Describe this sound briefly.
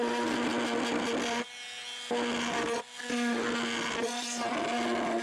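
Handheld rotary tool with a Rout-A-Bit router bit, set to about 15,000 RPM, whining steadily as it routes a groove into the balsa wing sheeting around a hatch opening; the cutting noise comes and goes with several short breaks.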